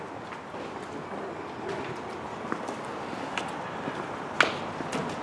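Footsteps on wet stone paving over a steady outdoor street background noise, with scattered light clicks and one sharper click about four seconds in.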